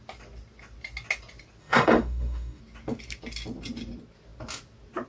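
Screwdriver backing out the small screws of a mortice sashlock's cover plate: a run of light metallic ticks and clicks, with one louder knock about two seconds in.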